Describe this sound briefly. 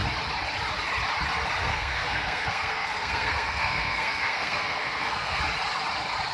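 Wind buffeting the microphone in uneven low rumbles over a steady hiss.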